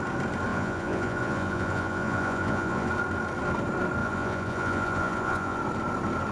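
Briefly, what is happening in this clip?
Wellsaw Model 8 horizontal band saw running, its blade cutting down through a block of wood: a steady mechanical hum with a high whine that slowly sinks in pitch.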